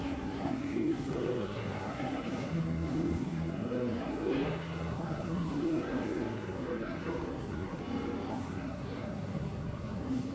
Vorkouta, République des Komis, Russie - Hotel Megapolis